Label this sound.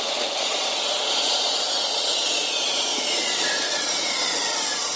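table saw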